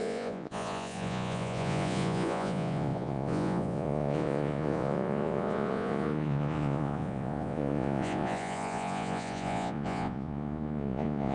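Several ice-racing cars in turn, each engine revving up and falling back again and again as the car slides through snowy corners. There is a sudden break about half a second in, where one car's sound cuts to another's.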